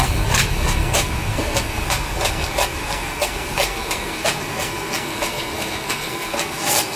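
Steady, evenly spaced ticking, about three ticks a second, like a clock, over a faint high steady whine.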